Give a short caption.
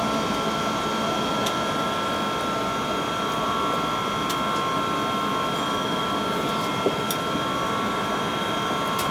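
Airbus A380's Rolls-Royce Trent 970 engines idling, heard from inside the cabin.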